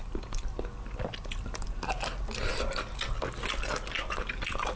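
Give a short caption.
A person chewing and biting cooked octopus tentacles, with a dense, irregular stream of mouth clicks throughout.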